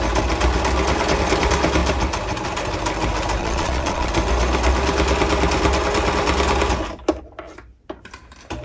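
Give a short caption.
Electric sewing machine stitching a hem through heavyweight fabric, running in steady stretches.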